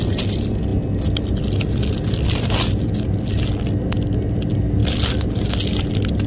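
Plastic packaging crinkling and rustling in irregular bursts as cellophane-wrapped sticker packs and adhesive rhinestone sheets are handled and taken from a display hook, loudest a little before halfway and again about three quarters through.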